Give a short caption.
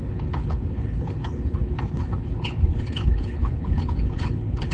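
Irregular small clicks and taps of a screwdriver turning the mounting screws of replacement power output transistors on an amplifier's heatsink.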